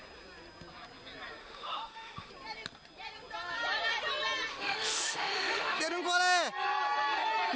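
Players and spectators shouting and calling across an outdoor football pitch during play. The voices are sparse at first, build into overlapping calls from about halfway, and peak in one loud, long, high-pitched shout shortly before the end.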